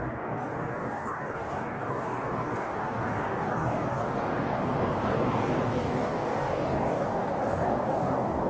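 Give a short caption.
Freeway traffic noise.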